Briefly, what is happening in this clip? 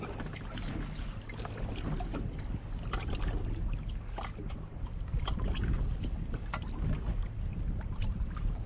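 A boat running on open water: a low, uneven rumble from the motor and the hull on the water, with wind buffeting the microphone.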